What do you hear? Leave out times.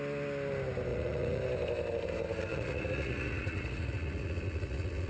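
Snowmobile engine idling steadily.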